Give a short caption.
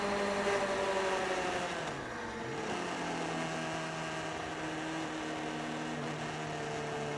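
Motorcycle engine under way, heard from an on-board action camera with wind rush.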